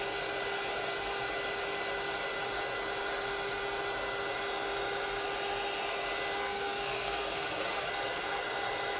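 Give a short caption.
Handheld craft heat tool (embossing heat gun) running steadily with a fan whine while blowing hot air to dry texture paste.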